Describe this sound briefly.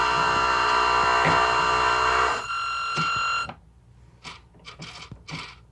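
Small brushed electric motor of an RC model boat spinning its propeller out of the water.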